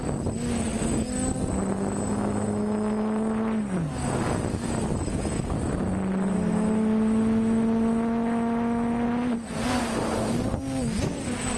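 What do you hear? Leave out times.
DJI F550 hexacopter's brushless motors and propellers whirring, heard on board, the pitch sliding up and down again and again as the throttle changes in fast flight. Rushing air comes and goes over it, and a steady high whine runs underneath throughout.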